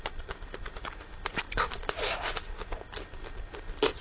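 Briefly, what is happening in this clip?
Close-miked biting and chewing of crisp-coated ice cream bars: a steady run of sharp crackles as the frozen shell breaks between the teeth, with a few longer wet mouth sounds in between.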